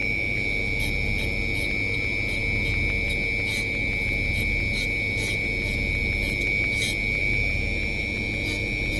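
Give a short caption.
Handheld rotary tool running at speed with a steady high whine that creeps slightly up in pitch, its small bit carving XPS foam.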